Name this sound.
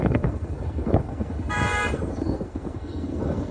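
motorcycle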